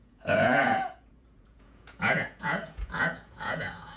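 A person's single loud burp, about half a second long, starting about half a second in. From about two seconds in it is followed by a run of four or five shorter vocal sounds.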